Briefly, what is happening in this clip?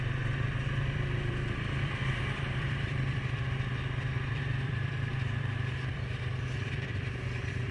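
Suzuki King Quad 750 ATV engine running steadily at low speed under light throttle, with no hard revving.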